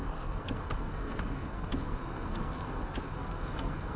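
Steady rumble of a car's engine and tyres heard from inside the cabin while driving, with a few faint ticks.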